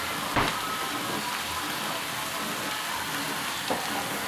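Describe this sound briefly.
Sole fillets frying in hot oil and melting butter in a thin non-stick pan: a steady sizzle with a few sharp spits and pops.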